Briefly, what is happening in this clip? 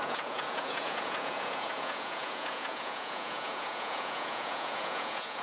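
ZP33 33-station rotary tablet press running: a dense, steady mechanical clatter of many rapid fine clicks from the turning turret and punches, with pressed tablets rattling out along the discharge chute and conveyor.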